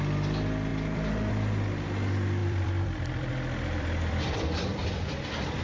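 Engine of a Thaler 2136K compact wheel loader running as it drives and works its bucket, its note shifting about three seconds in. Rattling knocks come in over it in the second half.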